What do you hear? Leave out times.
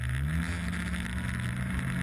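Yamaha Apex snowmobile's four-stroke engine running under way.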